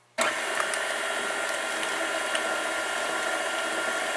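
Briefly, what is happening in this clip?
KitchenAid tilt-head stand mixer beating cheesecake batter of cream cheese, sugar and eggs: a couple of knocks as the head is lowered.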